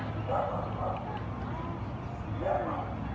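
A dog making short, high vocal sounds in two brief bursts, about half a second in and again about two and a half seconds in, over a steady low hum.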